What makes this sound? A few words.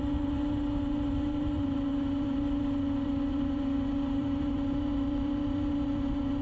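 drone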